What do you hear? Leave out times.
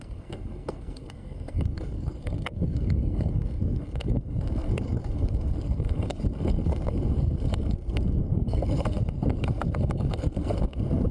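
Mountain bike riding fast down a dirt trail, heard from a handlebar-mounted camera: a continuous rumble of tyres and wind on the microphone, with frequent rattles and knocks from the bike over bumps.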